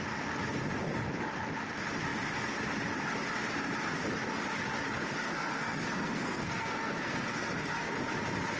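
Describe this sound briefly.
Tümosan 5275 tractor's diesel engine running steadily under load while its Türkay drum mower spins, cutting standing triticale. It is a loud, unbroken mix of engine noise and mower hum, with a faint steady whine.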